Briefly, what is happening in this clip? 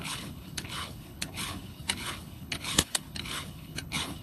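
Coffee beans being stirred with a wooden paddle in a round cast iron pot while they roast: a steady scraping and rattling of the beans against the iron, with a few sharp, louder clicks.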